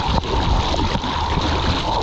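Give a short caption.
Churning water rushing and splashing over a surfboard-mounted camera as the board moves through whitewater.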